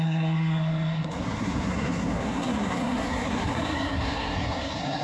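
Moki 215 five-cylinder radial engine of a large radio-controlled F4U Corsair model in flight, a steady droning note that grows fainter as the plane flies away, with an abrupt change in the sound about one and a half seconds in.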